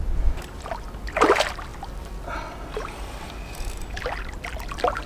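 A hooked cutbow trout splashing and thrashing at the surface of shallow lake water near the shore: a series of short splashes, the loudest about one and a half seconds in.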